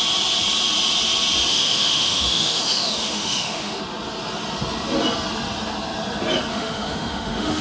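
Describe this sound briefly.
Steam locomotive Flying Scotsman, an LNER A3 Pacific, standing at the platform and blowing off steam.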